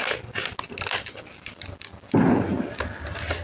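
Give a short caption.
Scissors cutting open a plastic candy packet: a run of short sharp snips.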